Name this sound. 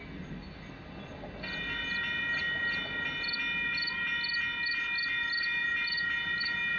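crossing bell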